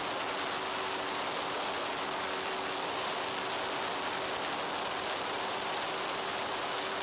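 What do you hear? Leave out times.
Steady loud rush of airflow with a faint steady hum from the electric pusher motor and propeller, heard on board an FX-79 flying wing in cruise flight.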